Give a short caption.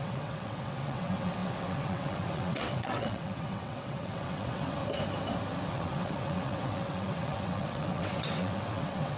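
Steady hum of a kitchen exhaust fan, with five sharp clanks of a pan and utensils.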